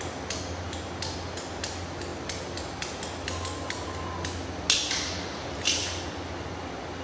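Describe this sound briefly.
Blue PVC water pipes and fittings being handled and fitted together: a string of sharp plastic clicks and taps.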